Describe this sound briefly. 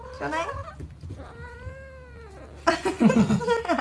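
Kitten meowing.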